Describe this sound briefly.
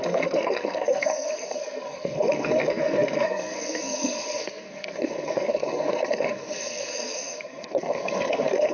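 Scuba regulator breathing recorded underwater: a soft hiss as the diver inhales through the demand valve.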